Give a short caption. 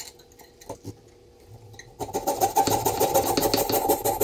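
Fret saw cutting through a beech block in rapid short strokes, its blade threaded through a drilled hole to saw out the plane's mortise.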